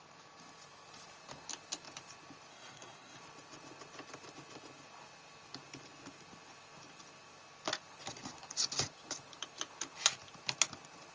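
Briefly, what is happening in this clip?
Light metallic clicks and clinks of a starter motor being taken apart by hand.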